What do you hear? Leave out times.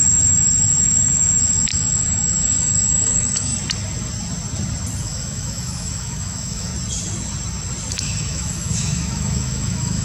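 Steady, high-pitched insect drone over a low rumble, with a few faint short calls and sharp clicks.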